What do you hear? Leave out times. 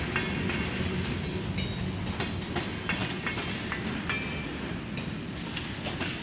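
Freight train's covered hopper cars rolling past at close range: a steady rumble of steel wheels on rail with a constant clatter of clicks and knocks.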